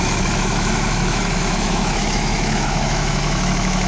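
Deutz-Fahr Agromaxx 4055E 55 HP tractor's diesel engine running steadily while it works in low third gear with four-wheel drive, pulling a rigid cultivator.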